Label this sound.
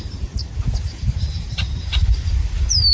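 wind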